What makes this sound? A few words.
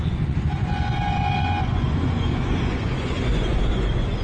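road traffic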